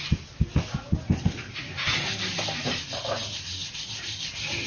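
Natural-bristle stencil brush stroked over a stencil on a tabletop, a faint dry scrubbing. A quick run of about six soft thuds comes in the first second and a half.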